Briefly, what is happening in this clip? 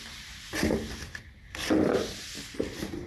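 Microfiber dust mitt rubbing along window blind slats: irregular swishing wipes, with the slats knocking and clacking against each other, and a single sharp click late on.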